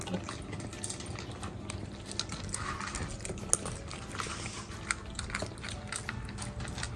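Several cats eating dry kibble from ceramic bowls: faint, irregular crunching with many small clicks.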